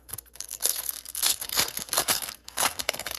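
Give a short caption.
Foil Yu-Gi-Oh booster pack being torn open by hand.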